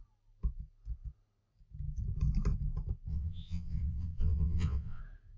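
Typing on a computer keyboard: a few keystrokes, a short pause, then a quick, steady run of keystrokes that stops shortly before the end.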